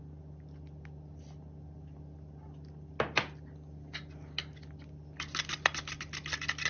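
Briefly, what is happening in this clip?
Fork whisking a runny batter in a plastic bowl: fast scratchy tapping of metal on plastic in three long stretches, over a steady low hum.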